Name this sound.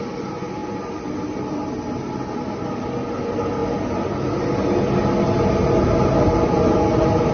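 car wash dryer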